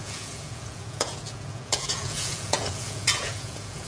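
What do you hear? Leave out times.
A perforated metal skimmer stirring and scraping chicken in sauce around a metal kadhai.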